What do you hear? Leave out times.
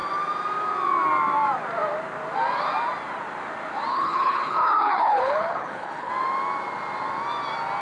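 Eachine Wizard X220 racing quadcopter flying on a 4S battery: its four brushless motors and three-blade 5-inch props whine, the pitch swooping up and down with repeated bursts of throttle.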